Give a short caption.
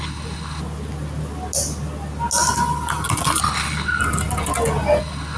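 Computer keyboard typing in short bursts of quick keystrokes.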